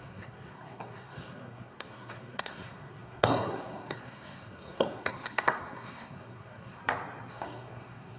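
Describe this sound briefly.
Plastic dough scraper scraping and knocking against a stainless steel mixing bowl as soft bread dough is mixed by hand, in irregular knocks and scrapes.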